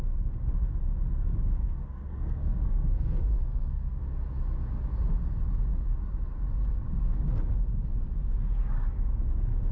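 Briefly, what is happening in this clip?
A car driving along a highway: a steady low rumble of engine and tyre noise on the road.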